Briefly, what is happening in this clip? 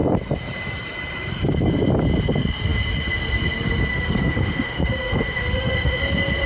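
Class 387 electric multiple unit running through the station, its traction motors whining steadily upward in pitch as it picks up speed, over a steady high electrical tone.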